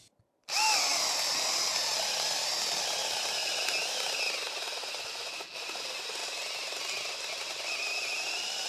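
Bosch Profactor GSB18V-1330C brushless cordless drill boring a long auger bit through stacked pine 2x4s, its motor whining under load with a slightly wavering pitch. It starts about half a second in and dips briefly about five and a half seconds in.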